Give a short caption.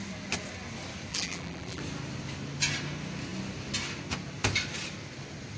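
Steady road-traffic hum, with scattered sharp taps, clicks and rustles from burgers and wrappings being handled on a stainless-steel counter, about nine in all.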